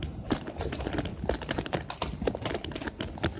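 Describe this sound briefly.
Footsteps of several people walking on a concrete sidewalk: a dense, irregular run of quick taps.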